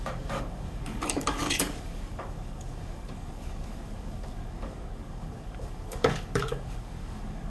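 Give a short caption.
Light, scattered clicks and taps of a thin metal sculpting tool being handled against a plastiline clay figure.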